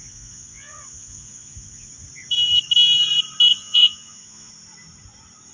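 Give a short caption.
Open-air rural ambience with road vehicles passing.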